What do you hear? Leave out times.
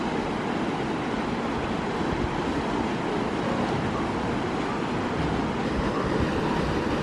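Waterfall: falling water rushing in a steady, unbroken noise.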